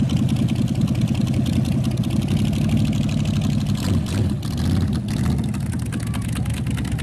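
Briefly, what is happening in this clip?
Car engines running at low speed as show cars drive slowly past.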